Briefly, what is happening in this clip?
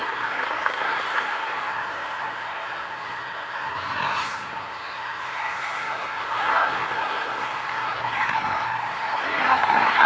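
Motorcycle riding in slow city traffic.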